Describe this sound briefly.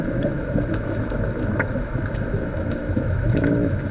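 A scuba diver's regulator heard underwater: exhaled bubbles gurgling and rumbling.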